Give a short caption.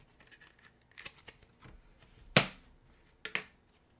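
Trading cards and plastic card holders being handled on a wooden table: soft rustles and light slides.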